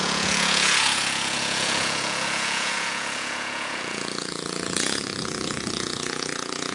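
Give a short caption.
Road traffic passing.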